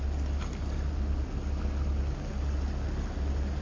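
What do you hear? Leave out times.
Boat's outboard motor running steadily, with water noise along the hull.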